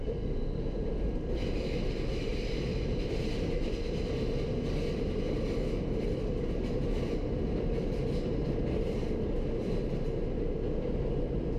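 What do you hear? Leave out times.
R32 subway train running at speed: a steady, loud rumble of wheels and motors on the track.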